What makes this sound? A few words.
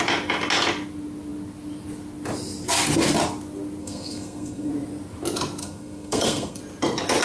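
embroidery machine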